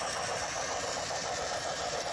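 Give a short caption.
Electric toy train running along plastic track.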